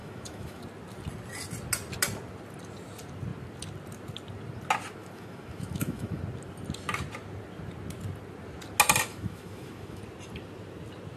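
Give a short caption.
A spoon and fingers clinking and scraping against a stainless steel compartment plate during a meal: scattered clinks.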